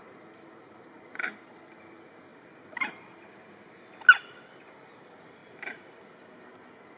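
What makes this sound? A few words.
animal call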